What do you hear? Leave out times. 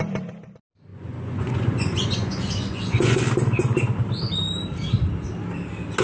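Kawasaki Ninja R two-stroke single running at idle through an ORP7 racing exhaust, with a crisp, rattly ("garing kemprincing") pulsing note.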